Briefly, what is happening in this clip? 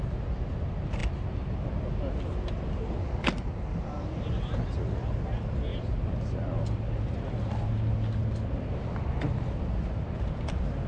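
Open-air ambience with a steady low rumble, and a few sharp clicks of plastic cassette tape cases being picked up and handled.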